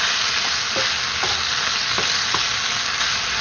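Small chicken pieces sizzling steadily in hot oil in a non-stick frying pan, stirred with a wooden spatula that gives a few light scrapes and taps against the pan.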